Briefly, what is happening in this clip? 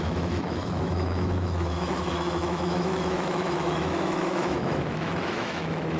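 DJI Phantom quadcopter's motors and propellers buzzing loudly right at the onboard camera in flight, the pitch wavering up and down as the motors speed up and slow down, over a steady rush of noise.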